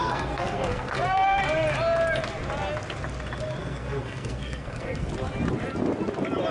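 Voices calling out across a ballfield, loudest about a second in, then a low murmur of voices.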